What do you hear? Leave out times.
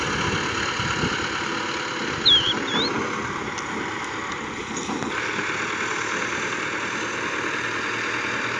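Fiat 640 tractor's diesel engine running steadily as it drives slowly, pulling an empty tipping trolley.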